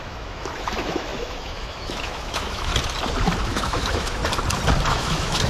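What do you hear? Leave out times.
A hooked bluefish thrashing and splashing at the surface in shallow water against the rocks.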